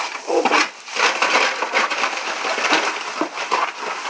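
Irregular rustling, crinkling and light knocks of blister-packed toy diecast cars being handled and picked out of a box.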